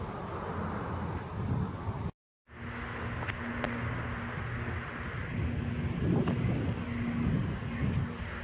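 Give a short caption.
Electric mountain board with a 36 V 650 W brushed DC motor riding on asphalt.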